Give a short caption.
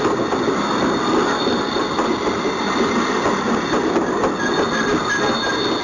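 Model trains running on the layout track: a loud, steady rolling rumble and clatter of wheels on rail.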